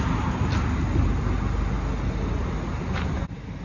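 Scania K440IB coach's rear-mounted diesel engine running with a steady low rumble, with two brief sharp sounds on top and a short drop in level near the end.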